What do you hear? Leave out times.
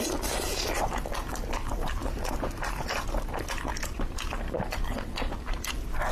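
A person biting and chewing spicy chicken heads close to a clip-on microphone: a dense run of wet mouth clicks and smacks.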